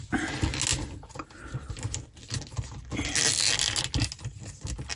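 Small plastic clicks and scraping as fingers work a swappable hand onto the wrist peg of a 1:6 scale action figure, with one sharper click a little under a second in and a longer scratchy rub a little past halfway.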